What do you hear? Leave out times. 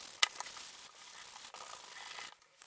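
Steel draw knife blade being sanded by hand with an abrasive pad, a scratchy rubbing noise.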